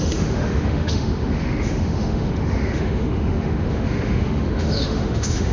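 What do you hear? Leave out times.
A family of smooth-coated otters squeaking and chirping as they swim: many short, high, falling squeaks, some overlapping, over a steady low rumble.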